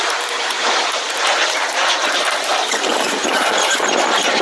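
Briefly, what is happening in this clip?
A hand tool clicking and knocking against the metal foot mount of a roof-rack crossbar.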